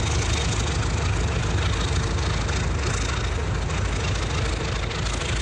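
Diesel locomotive engine running steadily, a low rumble with a constant hiss over it.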